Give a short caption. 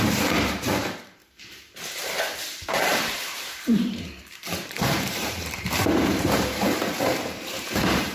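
Plastic bags of meat rustling and crinkling as they are handled and packed into a freezer drawer, with a few sharp knocks of the bags against the plastic drawer.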